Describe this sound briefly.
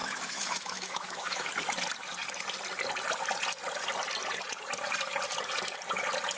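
Water running steadily from a hose into the wash tub of a Panda B45 twin-tub portable washing machine, filling it over a load of clothes.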